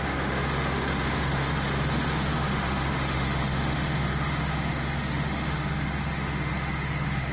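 Kubota L4508 tractor's diesel engine running steadily under load as it pulls a tined cultivator through the soil, growing gradually fainter as it moves away.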